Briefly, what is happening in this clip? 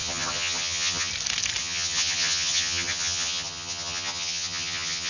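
Water poured and splashing over large fish on a slatted bamboo table as hands rub them clean: a steady splashing hiss with a few small knocks.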